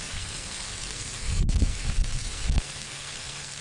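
Pieces of eel and other fish shallow-frying in coconut oil in a flat pan, sizzling steadily, nearly done. In the middle of it come a sharp click and a few short low thumps as the steel spatula works in the pan.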